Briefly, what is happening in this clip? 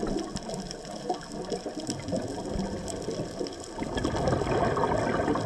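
Scuba regulator breathing underwater.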